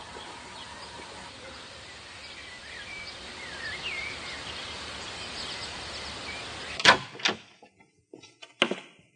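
Steady outdoor background noise with a few faint bird chirps. About six and a half seconds in it gives way to a quieter room and a loud sharp thump, like a door, followed by a few fainter knocks and clunks.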